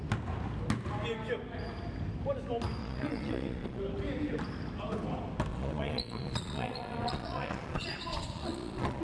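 Basketball bouncing on a hardwood gym floor, a string of irregular sharp knocks, with people's voices underneath.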